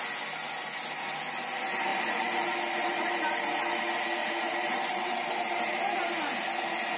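A large vertical band saw running steadily with its blade cutting into a big log, a constant loud whir with a few steady tones in it.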